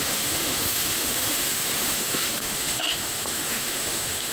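Insects buzzing steadily in the background, with a few small clicks and a brief rustle about three seconds in.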